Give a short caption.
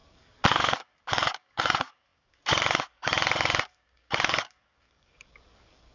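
Airsoft rifles firing short bursts, about a dozen in all.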